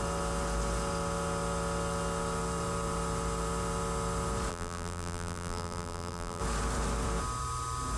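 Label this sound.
milling machine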